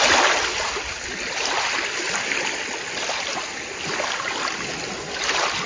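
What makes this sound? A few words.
waves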